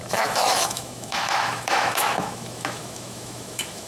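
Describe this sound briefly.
Kitchen clatter: scattered knocks and clinks of utensils and dishes.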